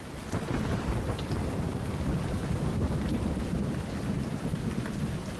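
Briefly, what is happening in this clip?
Heavy rain with rolling thunder.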